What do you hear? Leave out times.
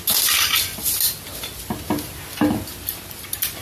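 Hands working a roll of tape against a small LED lamp and its wires: scattered light clicks and knocks.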